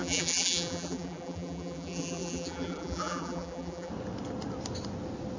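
A couple of short, light clicks about half a second in, then fainter clicks and handling noise from the opened metal telescope mount being handled, over quiet room tone.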